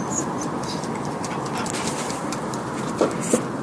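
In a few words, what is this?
dog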